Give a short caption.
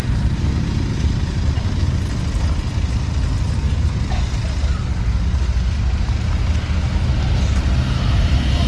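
Road traffic passing on a street: cars and a motorcycle going by in a few swells over a steady low rumble.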